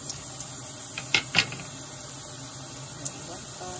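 Sliced onions sizzling in hot oil in a frying pan, a steady frying hiss, with two sharp knocks close together about one and a half seconds in.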